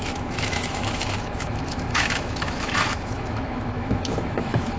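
Steady low hum inside a car cabin, with two brief rustles about two and three seconds in and a couple of short clicks near the end.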